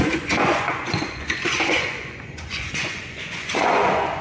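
Packaging being handled: a polystyrene foam insert and cardboard box moved about, with a few sharp knocks and scraping rustles, the loudest rustle near the end.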